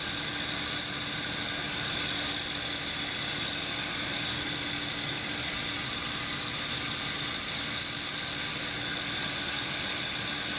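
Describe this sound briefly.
The Packard Merlin V12 of a P-51D Mustang running steadily in flight, heard from inside the cockpit.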